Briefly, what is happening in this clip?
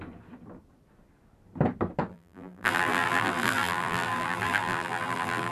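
Scattered clunks, knocks and plastic rustling of hand work at a boat's cabin counter.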